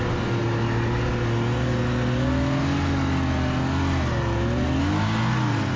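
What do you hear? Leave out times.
Snowmobile engine running under load while riding.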